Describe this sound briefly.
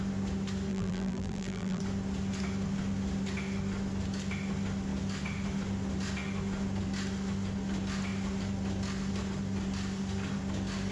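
Meat brine injector running.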